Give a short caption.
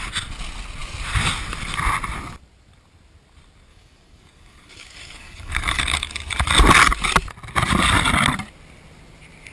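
Four-wheeled downhill mountain bike rushing past on a dirt trail, its tyres scraping and crunching over dirt and gravel. It comes in several separate noisy passes with gaps between them.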